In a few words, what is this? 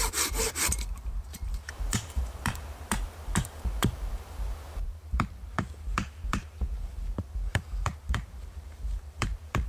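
hand saw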